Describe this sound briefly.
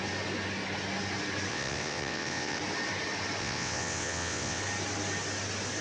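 Steady, loud din of sugar-mill cane-crushing machinery running: big electric motors and chain-and-sprocket drives, with a constant low hum and a faint high whine over the noise.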